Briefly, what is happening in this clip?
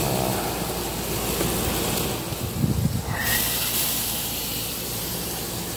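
Steady hissing sizzle from parboiled chicken thighs cooking on a hot gas grill's grates.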